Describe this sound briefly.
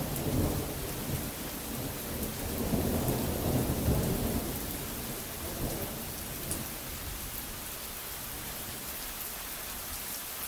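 Steady rain falling on wet ground, with thunder overhead.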